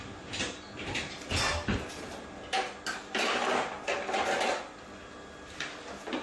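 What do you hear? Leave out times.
Kitchen drawer being opened and shut with utensils rattling inside it while a spatula is sought.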